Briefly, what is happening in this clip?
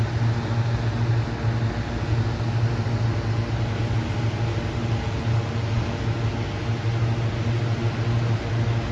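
Steady low mechanical hum of a motor running at a constant pitch, with a strong low drone and a ladder of fixed overtones above it.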